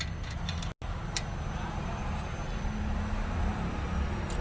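Scattered sharp metallic clicks and taps of a spanner and feeler gauge working on a Maruti Omni's rocker arms while the valve clearance is set and checked for play, several in the first second and a couple near the end, over a steady low hum.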